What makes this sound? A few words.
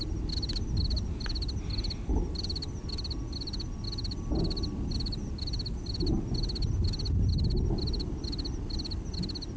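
cricket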